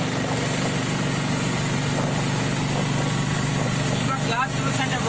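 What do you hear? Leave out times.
Auto-rickshaw engine running steadily at speed, with wind and tyre noise from the wet road.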